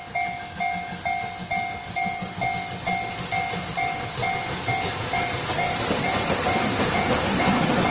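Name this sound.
steam train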